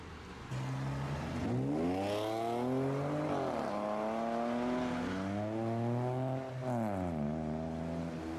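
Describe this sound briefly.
Modified cars accelerating away one after another, their engines revving up and dropping back with each gear change, over and over.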